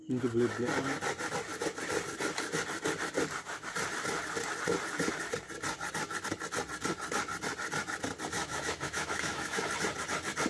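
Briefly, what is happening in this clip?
Coconut being grated by hand on a wooden grater board standing in a metal pot.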